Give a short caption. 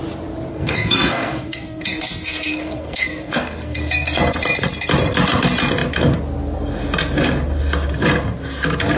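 Pipe wrench tightening a brass radiator union onto a threaded steel pipe elbow: metal clicking and scraping of the wrench jaws and the threads.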